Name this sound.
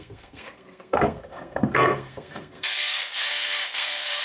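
circular saw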